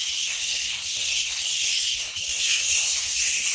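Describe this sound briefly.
Steady, dense high-pitched insect chorus from the forest trees, a continuous shrill hiss.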